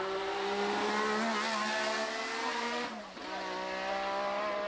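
Renault RS10's 1.5-litre twin-turbo Gordini-Renault V6 accelerating hard, its pitch climbing steadily. About three seconds in it breaks and drops sharply for an upshift, then climbs again.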